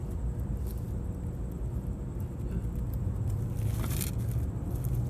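Rustling and scraping in dry grass, with scattered small clicks, as it is disturbed while reaching in after a hiding scorpion, over a low steady rumble. A brief louder rustle comes about four seconds in.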